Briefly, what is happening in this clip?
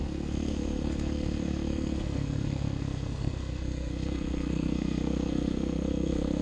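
Motorcycle engine running while riding, its pitch climbing through each gear and dropping sharply at several gear changes.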